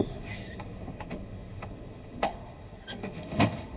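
Golf cart rolling into a parking space and coming to a stop: a low steady rumble with scattered clicks and knocks, the loudest a clunk about three and a half seconds in.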